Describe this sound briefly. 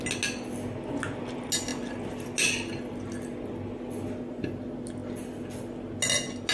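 Metal knife and fork clinking and scraping on a glass plate.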